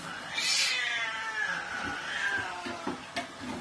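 A domestic cat gives one long meow of about two seconds, rising and then slowly falling in pitch, begging at feeding time. A few short knocks follow near the end.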